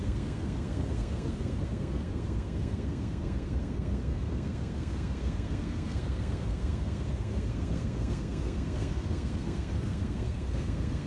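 Norfolk Southern freight train of covered hopper cars and container well cars rolling slowly past, a steady low rumble of wheels on rail.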